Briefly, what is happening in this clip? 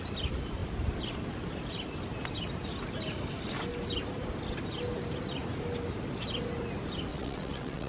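Birds calling outdoors: many short, repeated chirps.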